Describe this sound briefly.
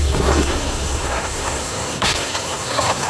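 Machete striking a hard Brazil nut pod to break it open.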